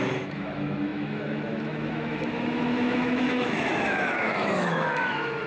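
Peugeot 908 HDi FAP race car's V12 turbodiesel engine running. A little past the middle its note falls steadily over a second or so as the car slows.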